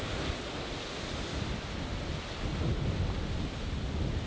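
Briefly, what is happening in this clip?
Strong wind buffeting the microphone, a heavy low rumble that rises and falls with the gusts, over the wash of rough, whitecapped sea.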